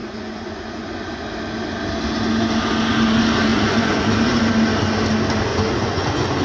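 Electric locomotive hauling a passenger train passing at speed: the rolling noise grows as it approaches and is loudest about two and a half seconds in as the locomotive goes by with a steady hum, then the coaches rumble past on the rails.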